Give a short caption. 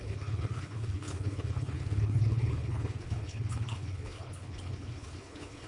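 Close-miked chewing of a mouthful of sweet-and-sour fried meat, over a steady low rumble, with a few light clicks of plastic spoon and fork against the paper takeout box.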